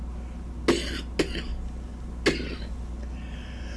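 A man coughing three short times, the first two close together and the third about a second later, while smoking a blunt. A steady low hum runs underneath.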